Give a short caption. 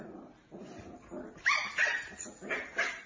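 Dog barking and yipping.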